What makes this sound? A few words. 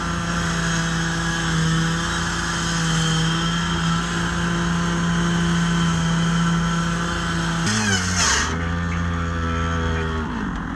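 rotary saw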